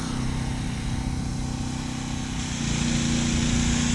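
A motor engine idling steadily close by, its pitch shifting slightly about two and a half seconds in.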